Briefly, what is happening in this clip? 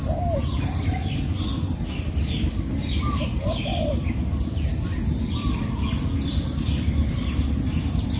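Doves cooing over and over in short, arched notes, with small birds chirping higher up, over a steady low rumble and a thin steady high tone.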